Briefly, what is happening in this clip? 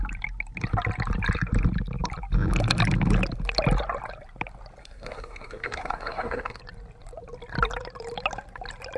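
Muffled gurgling and sloshing of river water heard from a camera held underwater.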